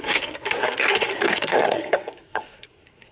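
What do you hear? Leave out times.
Scissors cutting through a thin plastic water bottle.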